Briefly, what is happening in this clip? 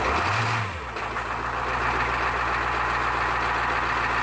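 Truck engine idling after a cold start in about 8-degree cold.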